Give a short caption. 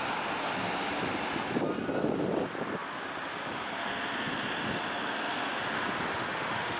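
Steady outdoor traffic noise with wind, swelling a few times as vehicles pass.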